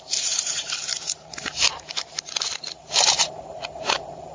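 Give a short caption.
Small plastic slime containers being handled and opened, giving sharp plastic clicks and short crackling bursts as small beads spill out into the slime.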